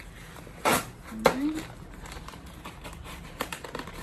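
Cardboard mailer box being picked open by hand: scratching and crinkling of the cardboard and its tape, with one loud burst of box noise about half a second in and scattered small clicks and crackles near the end.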